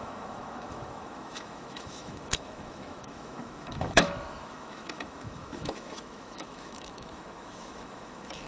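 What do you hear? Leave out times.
Clicks and knocks of a sewing machine's plastic power plug and cord being handled and fitted at its electric motor.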